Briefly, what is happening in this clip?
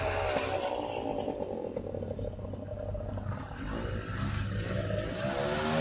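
Forshaga Shopper moped car's small engine buzzing as it drives past.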